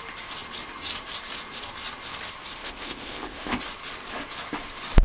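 Soft, faint wet patter and brushing as a brush spreads a liquid finish over carved wood, over a faint steady hum. Near the end it cuts abruptly to a loud low rumble.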